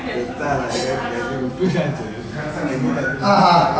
the city, the country & me: november 3, 2011